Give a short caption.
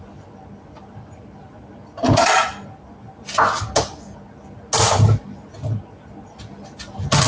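A kitchen knife that is not very sharp chopping through pumpkin and knocking on the cutting board.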